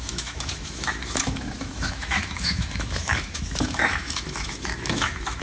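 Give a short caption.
French bulldog puppies playing, making short puppy noises in among scattered scuffling and clicking sounds.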